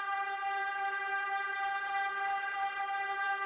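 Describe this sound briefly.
New York City FC's stadium goal horn: a deep air horn much like a train horn, sounding one long, steady, unbroken blast.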